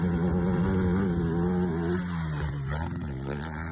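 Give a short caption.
Dirt bike engine held at high revs.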